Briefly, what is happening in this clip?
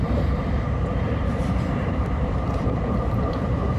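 Puyuma express (TEMU2000 tilting electric multiple unit) running, heard from inside the passenger car.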